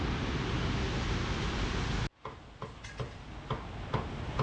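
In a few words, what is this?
cleaver chopping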